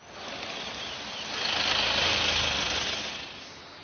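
A Toyota Hilux pickup driving up on a paved road, its engine and tyre noise growing louder about halfway through, then dying down near the end as it pulls in.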